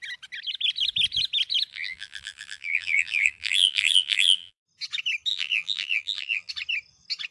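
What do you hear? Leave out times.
Sooty-headed bulbuls calling almost without pause, loud: bubbly whistled phrases broken by quick chattering runs. It is a lure recording (suara pikat) played to draw wild bulbuls in.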